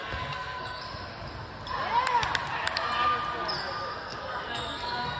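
Volleyball rally on a hardwood gym court: a few sharp smacks of the ball being hit, bunched about two to three seconds in, over sneakers squeaking on the floor and players' voices calling.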